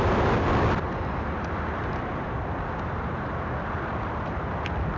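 Distant freight train rolling downgrade, heard as a steady noisy rumble with no clear engine tone. It drops abruptly in level about a second in.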